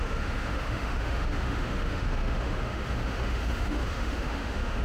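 Steady street traffic noise: a continuous rumble of road vehicles' engines and tyres, with no single event standing out.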